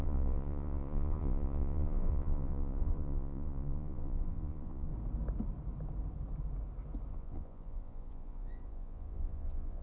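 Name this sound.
car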